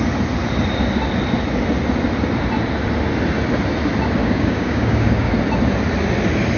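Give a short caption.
Traffic at a city intersection: vehicles pulling away with a rising engine note.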